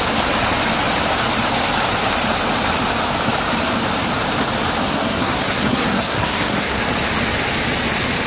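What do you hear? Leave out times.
Small mountain brook splashing down a little cascade over rocks: a steady rush of running water.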